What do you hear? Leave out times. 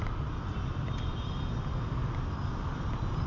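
City street traffic: a steady, unbroken rumble of passing road vehicles, with faint voices and small clicks over it.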